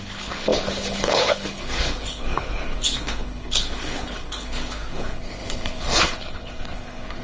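A handbag's zip being pulled open in several short strokes, with rustling and small knocks as its contents are rummaged through.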